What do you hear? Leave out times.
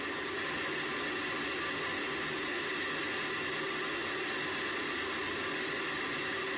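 Space Shuttle solid rocket booster firing during ascent, picked up by a microphone on the booster itself.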